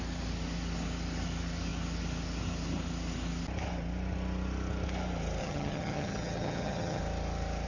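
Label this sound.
brush scrubbing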